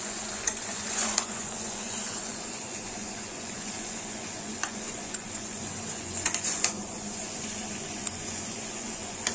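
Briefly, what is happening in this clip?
A metal spatula scraping and clicking a few times against a metal kadai and a china plate as cooked bhindi pyaz masala is served out, over a steady sizzle from the hot pan.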